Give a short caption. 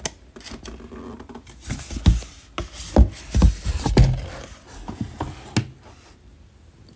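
Rigid cardboard sneaker box being handled and its lid worked off, giving irregular knocks, thumps and scrapes with several short bursts of rustling.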